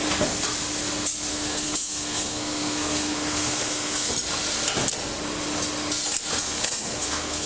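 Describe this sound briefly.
A shrink-film bundling machine with a cardboard-pad inserter running: a steady mechanical hiss and a hum, with sharp knocks and clatter every so often.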